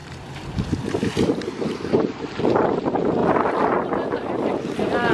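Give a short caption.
Wind buffeting the microphone, a steady rushing noise.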